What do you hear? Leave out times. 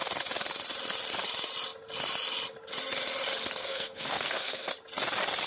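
Wooden blank spinning on a lathe, sanded with hand-held sandpaper wrapped in a rag.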